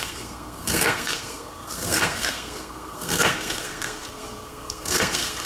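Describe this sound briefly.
Chef's knife chopping orange bell pepper strips on a cutting board.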